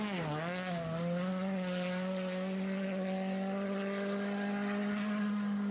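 Škoda Fabia Rally2's turbocharged four-cylinder engine running hard on a gravel stage. Its note dips about half a second in, then holds a steady high note as the car pulls away.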